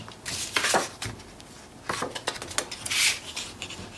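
Sheets of patterned paper and cardstock being handled and slid across a cutting mat, with a few short rustles and scrapes, the loudest about three seconds in.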